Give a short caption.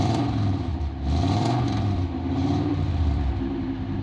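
Audi 90 2.3 inline five-cylinder engine catches on a cold start and settles into a steady idle. Heard from behind at the tailpipe.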